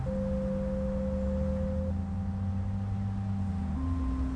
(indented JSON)
{
  "title": "Cologne, Skulpturenpark, Deutschland - What every gardener knows",
  "date": "2013-10-19 16:28:00",
  "description": "\"What every gardener knows\" is an outdoor audio installation of Susan Hiller in the Skulpurenpark Koeln. Strong traffic noise in the background",
  "latitude": "50.96",
  "longitude": "6.97",
  "altitude": "48",
  "timezone": "Europe/Berlin"
}